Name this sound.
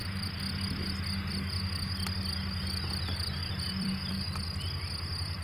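tractor mower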